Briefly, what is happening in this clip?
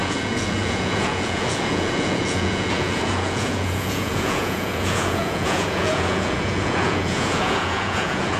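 Intermodal container freight train's wagons rolling past at speed.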